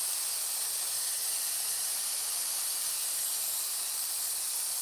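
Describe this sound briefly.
Compressed air hissing steadily out of a Taipan Veteran 2 PCP air rifle's air tube through its slightly loosened degassing screw: the pressurised tube is being emptied.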